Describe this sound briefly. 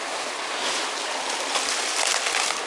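Steady rushing of flowing stream water.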